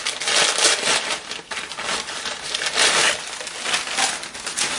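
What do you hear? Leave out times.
Packing paper crinkling and rustling in uneven surges as a wrapped dish is unwrapped by hand.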